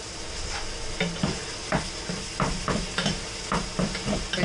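Meat browning in a pot, sizzling, while a wooden spoon stirs it with irregular scrapes and knocks against the pot.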